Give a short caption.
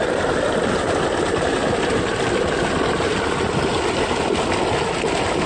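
Water gushing from a pipe outlet into a pool, splashing and churning the surface steadily.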